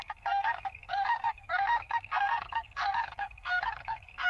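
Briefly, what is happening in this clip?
A steady chorus of boreal chorus frogs, each call a short rising trill, with loud bursts of rattling, honking calls from sandhill cranes over it.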